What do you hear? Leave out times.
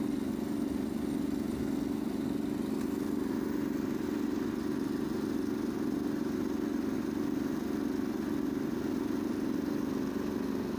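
An engine idling steadily: a constant low hum with an even, faint pulse.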